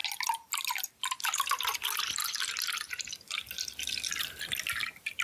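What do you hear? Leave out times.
Lime ade poured from a paper carton into a tall glass, splashing and gurgling.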